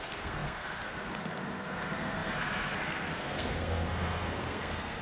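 Low engine drone of something passing at a distance, swelling to its loudest about three seconds in and then easing off.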